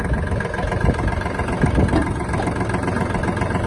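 Kubota L1-185 mini tractor's diesel engine running steadily while the tractor stands.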